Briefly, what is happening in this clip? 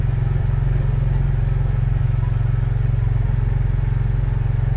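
Fishing boat's engine running steadily at one speed, a loud low engine note that does not change.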